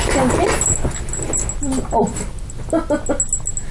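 A domestic cat making a few short, soft meows, with small lip-smacking kiss sounds around them.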